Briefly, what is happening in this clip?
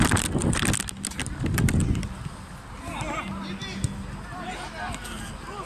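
Several people calling out and talking across an outdoor football pitch.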